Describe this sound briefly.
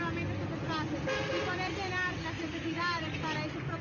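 Street traffic with a vehicle engine running and a horn honking, under people talking, mostly one woman's voice close to the microphones.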